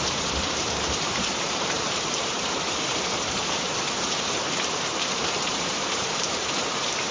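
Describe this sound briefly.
Steady rain falling on a puddle, an even hiss of drops on water.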